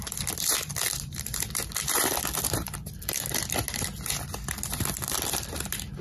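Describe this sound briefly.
Foil wrapper of a 2019-20 Allure hockey card pack being torn open and crinkled by hand.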